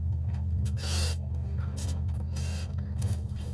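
A short, sharp intake of breath through the nose and mouth about half a second in, from a person eating with her hands, with a few faint clicks of fingers working through rice and of chewing, over a steady low hum.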